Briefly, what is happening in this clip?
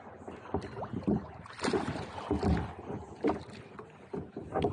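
Water slapping and splashing against the hull of a plastic fishing kayak while a hooked sheepshead thrashes at the surface alongside, with irregular knocks and low thumps.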